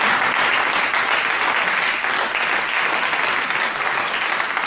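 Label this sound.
applause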